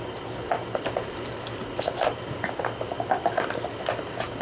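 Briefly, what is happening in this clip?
Irregular light clicks and knocks of hard plastic as a puppy noses and paws at the yellow plastic cups of a Paw Hide dog puzzle toy, trying to get at the treats underneath.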